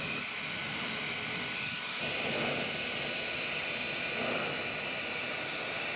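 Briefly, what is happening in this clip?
A small electric air pump blows a steady stream of air at the lit burner of a Campingmoon XD-2F canister gas stove, its running mixed with the rush of the gas flame, with a thin high whine on top. This is a wind-resistance check on the burner.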